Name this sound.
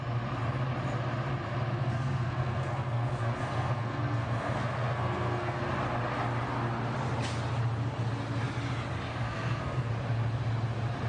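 train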